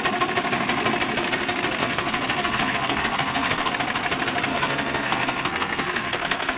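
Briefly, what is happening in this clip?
Ride-on miniature steam traction engine running as it is driven along, giving a fast, even mechanical clatter.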